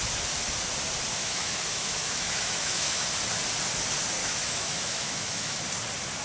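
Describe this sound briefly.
Ocean surf breaking on a beach, heard as a steady wash with wind rumbling on the microphone.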